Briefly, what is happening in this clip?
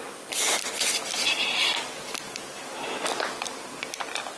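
Scattered handling noises: light clicks and knocks.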